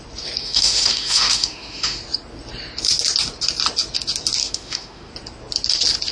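Hands handling a trading-card booster pack and its cards: three bursts of quick crackly clicks and rustles, like a foil wrapper crinkling and cards being slid and flipped.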